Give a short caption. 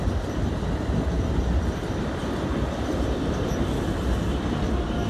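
NJ Transit electric push-pull train with Multilevel coaches crossing a steel trestle bridge.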